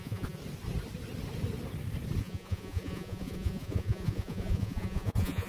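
Wind buffeting the microphone: an uneven low rumble with a faint hiss above it and no clear tone.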